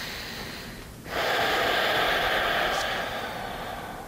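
A person breathing deeply and slowly while holding a yoga pose, faint and airy: one breath trails off about a second in, and after a short pause a longer, louder breath follows and fades out near the end.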